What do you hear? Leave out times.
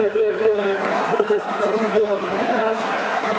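Football supporters chanting together in the stands: many voices singing long held notes in repeated phrases, over general crowd noise.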